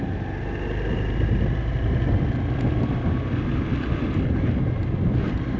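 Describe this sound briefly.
Motorcycle running at riding speed, its engine mixed with steady wind and road noise on the bike-mounted microphone.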